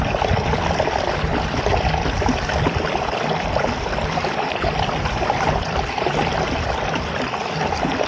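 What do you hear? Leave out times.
Water rushing along the hull of a pedal-driven fishing kayak under way, with a faint regular pulse underneath.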